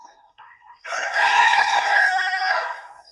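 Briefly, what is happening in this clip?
Domestic pigeons cooing in low, pulsing phrases over light ticking of beaks pecking seed from a plastic tray.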